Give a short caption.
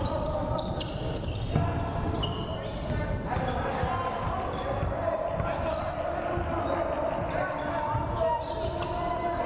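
A basketball bouncing on a hardwood gym floor amid players' voices, echoing in a large gymnasium.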